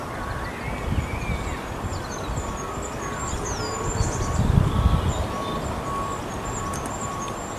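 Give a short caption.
Small birds chirping.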